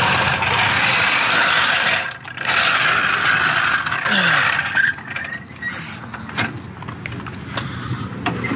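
Steel floor jack rolled over concrete with a rattling scrape in two pushes, then a few clicks and knocks as it is set under the car's nose and its handle is worked.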